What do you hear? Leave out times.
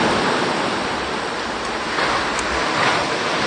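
Sea waves breaking on a beach, the surf rising and falling in three slow surges.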